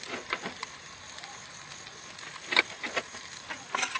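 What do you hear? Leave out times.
Steel spoon clicking and scraping against a non-stick appam pan while frying appe are turned, a few sharp taps at a time, over a faint steady sizzle of oil.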